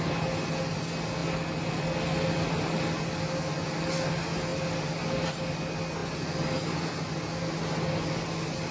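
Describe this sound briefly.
Automatic facial tissue sealing and packing machine running with its pack conveyor: a steady mechanical drone with a hum, and a few faint clicks.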